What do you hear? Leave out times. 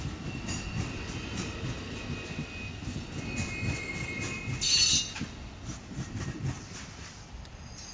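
Bilevel Amtrak Superliner passenger cars rolling past, wheels clicking over the rail joints, the rumble fading as the train moves away.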